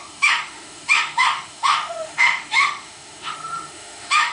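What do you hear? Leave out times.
Cavalier King Charles spaniel puppy barking and yipping at an electric shaver: short high yaps, many in a row, often two or three in quick succession, with a few brief pauses.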